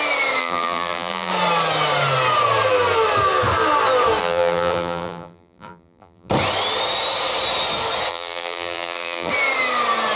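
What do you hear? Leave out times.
Electric mitre saw (chop saw) cutting three pieces of timber, one after another. Each run starts with a quick rising motor whine.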